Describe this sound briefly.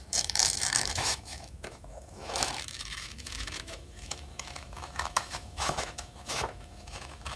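Scissors cutting paper.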